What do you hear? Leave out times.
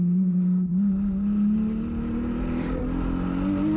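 Toyota 7M-GTE turbocharged inline-six in a race-prepared VK Commodore, heard from inside the cabin under hard driving.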